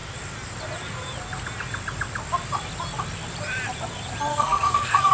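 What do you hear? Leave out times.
Hens clucking and calling.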